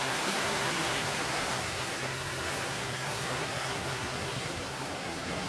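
Yamaha outboard motor running at a steady speed, a low drone under a loud, even rush of wind and water from the moving boat. The hiss drops away abruptly at the very end.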